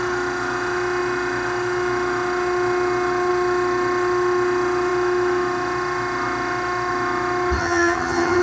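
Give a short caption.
BACE V63OCC vertical baler's electric motor and hydraulic pump running with a steady whine as the platen is driven down.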